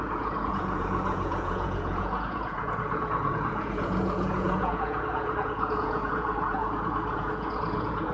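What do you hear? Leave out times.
Two forklift engines running steadily while they work.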